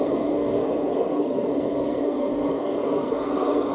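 Scale-model Liebherr R 970 SME RC hydraulic excavator's pump running with a steady hum as it works the boom and bucket.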